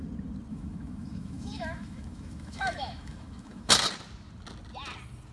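Agility teeter board banging down onto the ground once, sharply, about four seconds in, as the dog rides it over the pivot.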